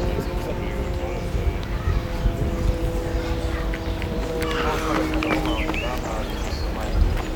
Innstraße, Innsbruck, Österreich - Musikminiaturen vogelweide
vogelweide, waltherpark, st. Nikolaus, mariahilf, innsbruck, stadtpotentiale 2017, bird lab, mapping waltherpark realities, kulturverein vogelweide, veranstaltung 10 musikminaturen von studenten des konz Innsbruck